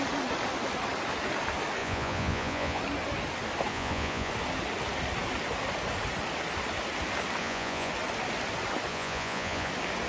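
Muddy floodwater rushing steadily, a loud, even noise.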